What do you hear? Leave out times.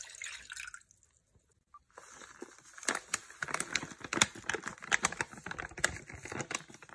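Wire whisk stirring soup in an aluminium pot.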